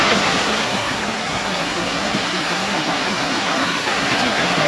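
Small rocky forest stream flowing over stones, a steady rush of water that grows slightly louder toward the end.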